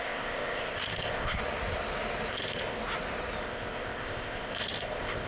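Greater crested terns giving harsh, rasping calls three times, each a short grating note followed by a faint clipped second note. A steady hiss runs underneath.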